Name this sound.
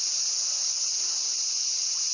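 cicadas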